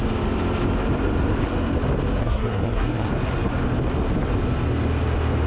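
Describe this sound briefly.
Quad bike riding along: its engine running under heavy wind buffeting on the microphone.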